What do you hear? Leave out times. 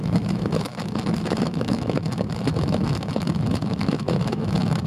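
Steady low rumble of wind buffeting a bicycle-mounted camera's microphone, mixed with road-bike tyre noise on asphalt, riding uphill at a moderate pace.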